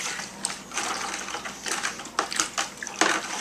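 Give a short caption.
A spoon stirring soapy water in a plastic 5-gallon bucket, with irregular clicks and scrapes against the bucket and sloshing liquid, as borax and washing soda are stirred in to dissolve.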